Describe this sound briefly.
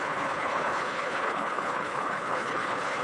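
A JNR Class DD51 diesel-hydraulic locomotive standing with its engines running: a loud, steady diesel drone.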